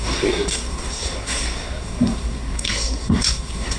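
Eating by hand: fingers mixing wet food in a ceramic bowl, with soft squishing and a few sharp clicks, the loudest a knock a little past three seconds in.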